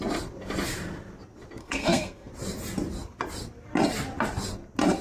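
A spatula scraping and stirring dry cannabis leaves around a metal wok, in a string of short, irregular scraping strokes.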